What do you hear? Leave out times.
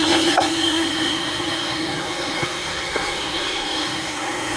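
FDM 3D printer starting up.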